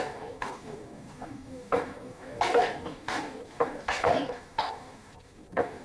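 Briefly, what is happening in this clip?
Table tennis ball clicking off the bats and bouncing on the table through a rally.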